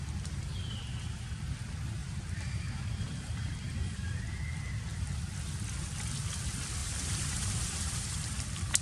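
Steady outdoor ambience of low rumble and hiss, with a few faint chirps and two sharp clicks near the end, the first the louder.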